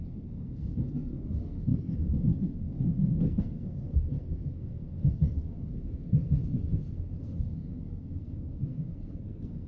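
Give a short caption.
Diesel railcar running along the track, heard from inside the car: a steady low rumble with irregular short knocks from the wheels and running gear.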